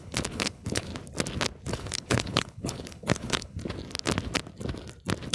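Footsteps of a person walking at a steady pace, about two crisp steps a second.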